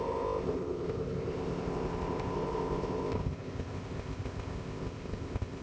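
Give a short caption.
Porsche 918 Spyder's V8 accelerating hard at full throttle.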